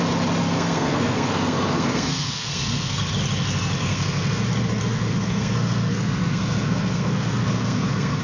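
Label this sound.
car engine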